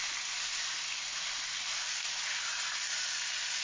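Ground turkey frying with onions and garlic in a skillet, sizzling steadily as a spatula breaks the meat up, with a few faint scrapes of the spatula.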